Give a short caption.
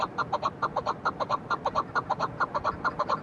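Chukar partridge calling.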